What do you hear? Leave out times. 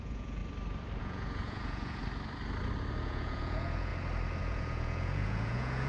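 Modified off-road 4x4's engine running steadily.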